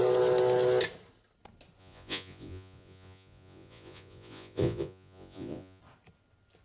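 Electric stand mixer running steadily as it mixes bread dough, switching off about half a second in. After that, faint clicks and rustles of hands working sticky dough in the steel bowl, with one sharp knock about four and a half seconds in.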